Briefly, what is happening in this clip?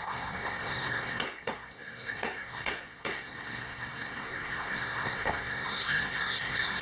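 A steady, high-pitched chorus of insects with a few short falling bird chirps, broken by a handful of sharp clicks.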